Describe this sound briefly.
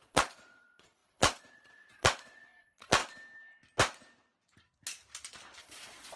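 Semi-automatic pistol firing a USPSA Limited-division stage.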